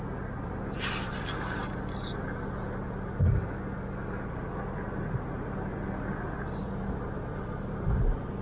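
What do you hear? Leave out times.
Steady drone of a car's engine and tyres heard from inside the cabin while cruising on a highway, with a low hum. A couple of short low thumps break in.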